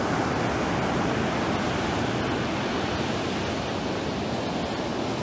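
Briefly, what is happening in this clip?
Ocean surf breaking and washing up on a sandy beach, a steady rush of waves.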